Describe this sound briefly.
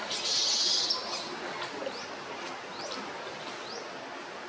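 Birds chirping.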